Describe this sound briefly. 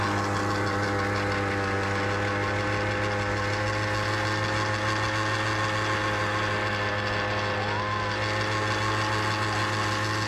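Small petrol engine of a mini garden tiller (cultivator) running steadily.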